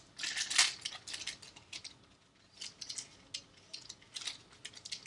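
A Bowman Chrome baseball card pack being torn open, its foil wrapper crinkling and the cards rustling. The crackles come in irregular bursts, strongest about half a second in and again near the end.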